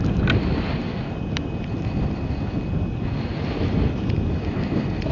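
Wind buffeting the microphone on a moving chairlift, a steady low rushing noise. There are two sharp clicks, one about half a second in and one about one and a half seconds in.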